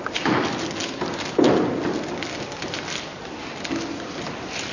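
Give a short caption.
Ziploc plastic bag crinkling and crackling in the hands as a strawberry inside it is squished.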